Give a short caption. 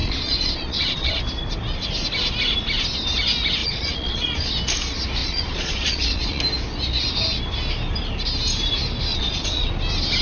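Small birds chirping and twittering without a break, several at once, with short high whistled notes among the chirps.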